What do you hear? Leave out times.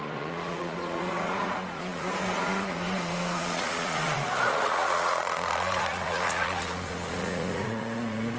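Race-prepared Ford Puma's engine revving hard through a slalom run.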